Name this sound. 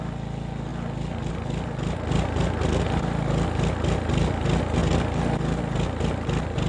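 lawn mower engine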